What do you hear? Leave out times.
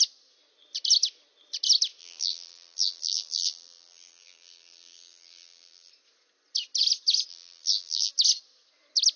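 Songbird chirping.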